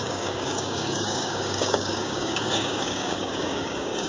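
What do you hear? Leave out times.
Men's voices talking over steady outdoor street noise with vehicle sounds, broken by a few short knocks.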